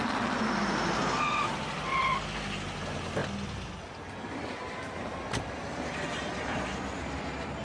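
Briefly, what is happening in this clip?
A car pulling up.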